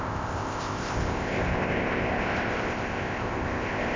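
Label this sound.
ambient noise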